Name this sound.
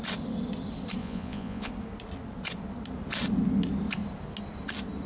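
ferro rod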